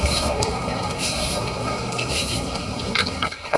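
Water running from a kitchen tap in a steady stream, shut off sharply near the end, with a couple of sharp clicks of utensils or dishes around the moment it stops.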